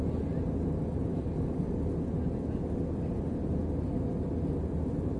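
Steady in-flight cabin noise of an Airbus A319 airliner: a deep, even hum and rush of engines and airflow with no change in pitch or level.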